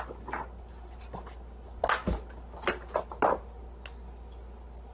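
Scattered short knocks and clicks of kittens playing and running about, the loudest a thump about two seconds in, followed by three quicker knocks.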